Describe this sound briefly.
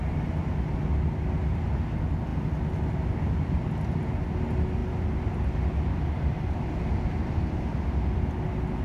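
Volvo FH 500 truck's 13-litre straight-six diesel running steadily under way, heard inside the cab over road rumble.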